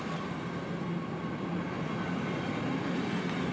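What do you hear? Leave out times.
BR03 steam locomotive working past close by.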